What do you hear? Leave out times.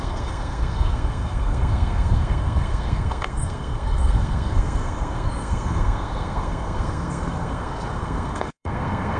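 Outdoor ambience: wind rumbling on the microphone.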